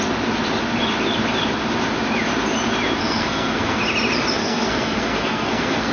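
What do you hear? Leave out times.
A loud, steady rushing noise with a low hum runs throughout, and small birds chirp faintly and briefly many times over it.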